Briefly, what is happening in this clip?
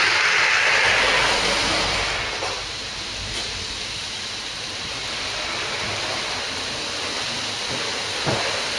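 Model trains running on the layout's track: a steady whirring rattle of wheels on the rails.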